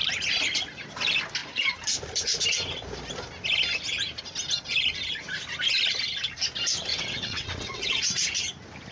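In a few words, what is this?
budgerigar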